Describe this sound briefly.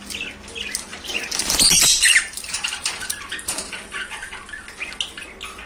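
Pet lovebirds in a cage chirping and chattering softly, broken by four loud, sharp bursts of wing-flapping or shrill calls spread through the stretch.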